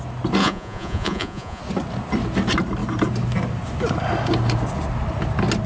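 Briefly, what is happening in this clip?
Metal parts clinking and knocking as a forklift's brake pad bracket is worked loose and pulled out by hand.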